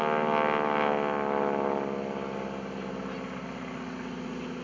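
SNJ-5 Texan's nine-cylinder Pratt & Whitney R-1340 radial engine and propeller droning overhead. The pitch and loudness fall over the first couple of seconds as the plane pulls away, then it settles into a steadier, quieter drone.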